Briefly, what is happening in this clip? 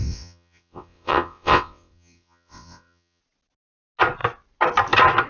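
Spatula scraping and knocking against a stainless-steel stand mixer bowl: scattered single knocks.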